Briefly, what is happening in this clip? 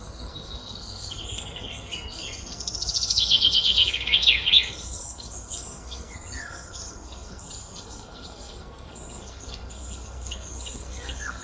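Wild birds chirping and calling over a steady low background hum.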